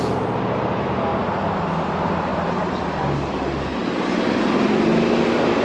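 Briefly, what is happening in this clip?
Vehicle engines running as cars creep through a drive-thru line.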